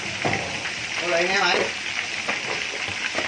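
Chicken wings sizzling steadily as they deep-fry in hot oil in an aluminium wok, with a metal ladle stirring through them. There is one sharp click just after one and a half seconds in.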